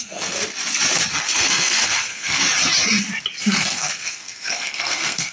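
Thin plastic bag crinkling and rustling as it is opened and raw chicken pieces are pulled out of it. The crinkling dies away near the end.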